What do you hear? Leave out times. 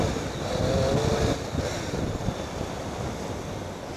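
Triumph Tiger 800 XCx's three-cylinder engine accelerating hard away from walking pace.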